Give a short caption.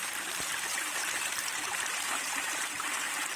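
Steady babbling, trickling stream water.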